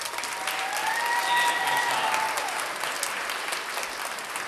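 Large audience applauding, the clapping swelling over the first two seconds and then easing slightly. One high held whoop from the crowd rises over the clapping about half a second in and lasts about two seconds.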